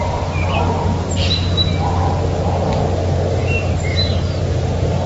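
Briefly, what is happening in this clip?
A flying insect buzzing close by.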